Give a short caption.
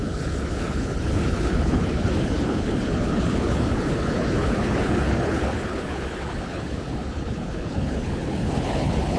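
Sea waves washing onto a beach, with wind buffeting the microphone.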